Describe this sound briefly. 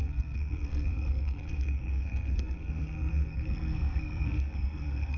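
Steady low rumble of a mountain bike rolling over a rough village road, picked up through a handlebar-mounted action camera, with scattered small rattles and clicks.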